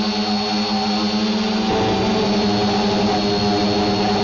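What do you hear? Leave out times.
Small camera drone's electric motors and propellers humming steadily while it hovers, heard close up from the drone itself. There are several tones at once.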